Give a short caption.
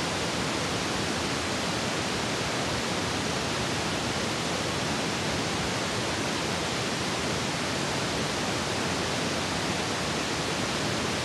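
Steady, even hiss like recording noise or static, with no distinct sounds: no commands, footfalls or rifle handling come through.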